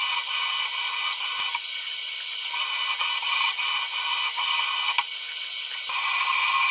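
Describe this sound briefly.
Milling machine drilling into a round metal bar with a twist drill.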